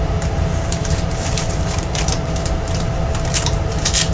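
A trading card pack's wrapper crinkling and crackling as it is handled and torn open, in irregular bursts with the loudest near the end. A faint steady hum sits underneath.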